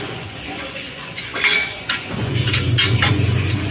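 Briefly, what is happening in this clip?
Steel parts of a satellite dish mount clinking and knocking as the bracket is handled and its bolts worked with a metal screwdriver, in scattered sharp clicks.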